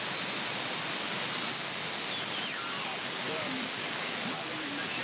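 Steady radio static hiss from an RTL-SDR receiver in upper-sideband mode on the 10-metre amateur band, with faint whistles gliding down in pitch as the tuning moves across signals, and faint garbled snatches of mistuned sideband voice.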